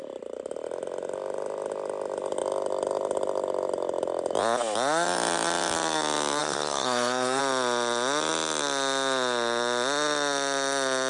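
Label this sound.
chainsaw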